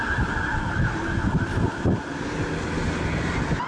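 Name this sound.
siren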